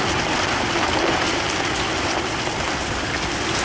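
Steady rain falling, heard from inside a taxi cab, with a faint tap about a second in.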